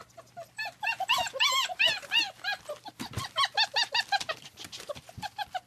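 German Shepherd puppies whining and yelping: many short, high-pitched cries in quick succession, several overlapping, coming in bursts.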